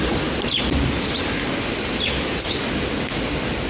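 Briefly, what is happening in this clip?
Small metal clicks and taps from the parts of a brushcutter's centrifugal clutch (shoes, springs, bushing) being handled and fitted by hand.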